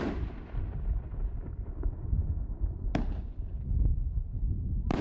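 Raccoon Fireworks 3-inch nine-shot Neon Rings cake firing: three sharp shell bursts. The first comes right at the start and has the longest echoing tail; the others come about two and a half and four and a half seconds in. Wind rumbles on the microphone throughout.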